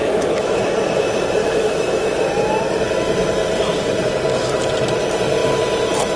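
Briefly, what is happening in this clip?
Radio-controlled model Schlüter tractor's drive motors and gearboxes whirring steadily as it crawls across the soil.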